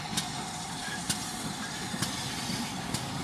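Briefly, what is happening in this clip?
GWR 4300 class 2-6-0 Mogul steam locomotive No. 5322 running past with its coaches, getting louder as it approaches.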